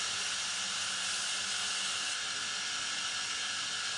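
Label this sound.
power tool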